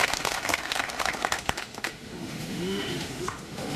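Seated audience applauding with many hands, the clapping thinning out and dying away about halfway through, leaving faint low voices.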